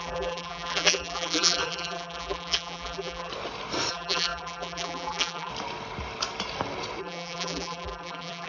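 Eating sounds from a plastic hot pot tub: a plastic spoon and chopsticks clicking and scraping against the tub, with a few short slurps of broth and a louder slurp near the end.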